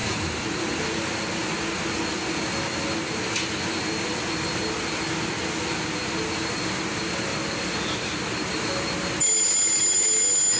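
Steady, loud machinery din of a container ship's engine room, its diesel engines running, with a constant hum. About nine and a half seconds in, the sound shifts and a high, steady whine comes in over it.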